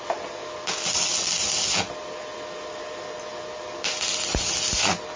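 Stick welder arc sizzling faintly in two short welds of about a second each, with a pause of about two seconds between them, joining steel bed-frame pieces.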